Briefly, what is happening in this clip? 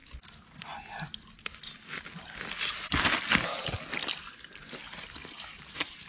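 Water poured from a plastic tub splashing over a flathead catfish in a landing net, in an uneven stream of splashes and trickles.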